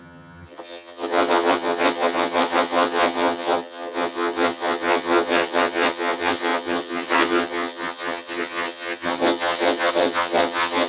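A knife sawing back and forth through a dense, crusty 100% whole-wheat loaf that is hard to cut, making quick, rhythmic rasping strokes at about four to five a second. It starts about a second in and pauses briefly once.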